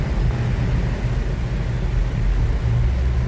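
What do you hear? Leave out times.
Steady low rumble of road traffic passing outside, heard through a window.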